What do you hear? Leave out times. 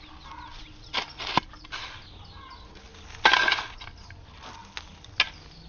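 Chickens clucking, with many irregular sharp crackles and rustles throughout.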